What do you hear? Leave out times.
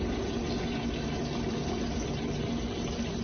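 Urinal's chrome flushometer valve flushing.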